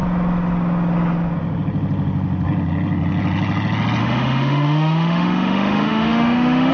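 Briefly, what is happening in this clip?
TVR Chimaera 450's V8 engine and exhaust on the move, picked up by a microphone on the outside of the car at the number plate.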